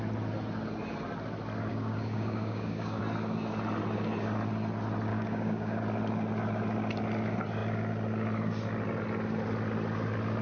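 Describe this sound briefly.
A river cruiser's inboard engine running at steady cruising speed as the boat passes close by, a low droning hum with its propeller churning the water.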